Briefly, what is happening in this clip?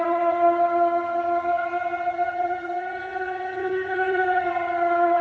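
Air-raid siren winding up, sliding slowly down in pitch.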